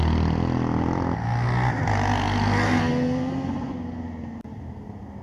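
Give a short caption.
Sport quad bikes racing past on a track, engines revving up and easing off as they go. They pass several times, each swelling loud and fading.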